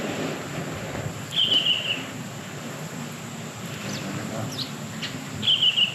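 A small bird calling twice, a short falling trill each time, about four seconds apart, over faint outdoor background sound.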